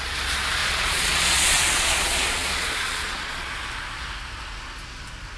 Rainy Sepa street, Tartu, Estonia